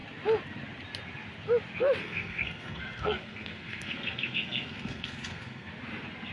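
Birds calling: a few short, arching calls, the loudest about half a second and one and a half seconds in, and a quick run of high chirps about three and a half to four and a half seconds in.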